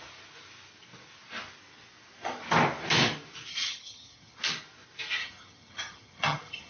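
A series of short knocks and clunks, about half a dozen, the loudest two close together about two and a half seconds in.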